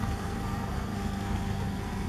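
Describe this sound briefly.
A fishing boat's engine running steadily, its drone changing abruptly a few times.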